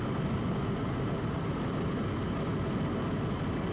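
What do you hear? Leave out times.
Helicopter in flight: the steady drone of its engine and rotors.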